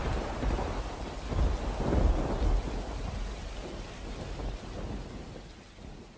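Thunder rolling over steady rain, the rumble swelling a few times before the storm sound fades out toward the end.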